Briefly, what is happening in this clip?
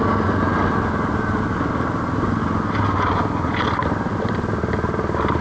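ATV engine running steadily.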